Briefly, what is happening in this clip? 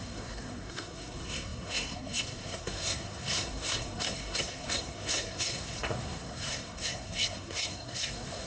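Cured pork being scrubbed with a scouring sponge in a stainless-steel basin of hot water.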